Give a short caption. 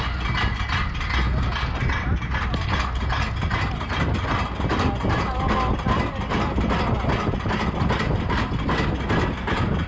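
Roller coaster train climbing the lift hill: a steady low rumble from the lift with a rapid, even run of clacks from the anti-rollback.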